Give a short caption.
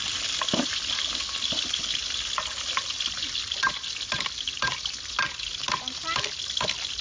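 Water sloshing as clams are washed by hand in a bucket of water and rinsed in a shallow creek, over a steady hiss.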